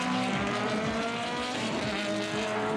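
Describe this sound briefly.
Lamborghini Gallardo GT3 race car's 5.2-litre V10 accelerating on a track, rising in pitch and dropping back at each gear change several times.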